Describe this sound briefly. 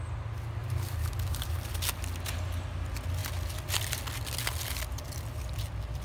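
A dog chewing dry sticks with its nose in dead leaves.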